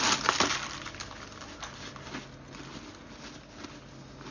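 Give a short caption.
Bubble wrap and thin foam packaging crinkling and rustling as a camera body is unwrapped.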